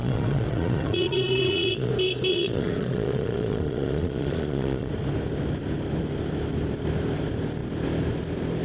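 Motorcycle engine running at a steady riding speed, with a vehicle horn honking twice, briefly, between about a half and two and a half seconds in.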